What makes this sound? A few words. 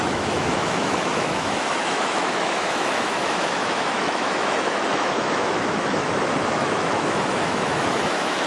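stream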